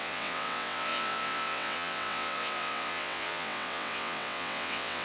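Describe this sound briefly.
Small, sharp mechanical clicks from a Cartier Pasha automatic watch as its crown is turned to quick-set the date.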